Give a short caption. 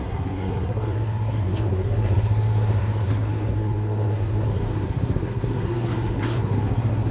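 Steady low hum of a Nagano Electric Railway 3500 series (ex-Eidan 3000) car's underfloor auxiliary equipment, its static inverter and air compressor, heard from inside the car.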